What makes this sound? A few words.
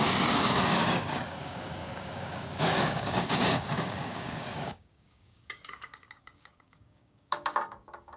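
blowtorch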